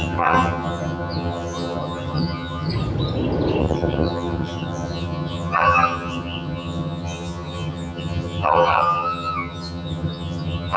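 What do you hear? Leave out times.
A dog barking repeatedly, in single barks and short runs.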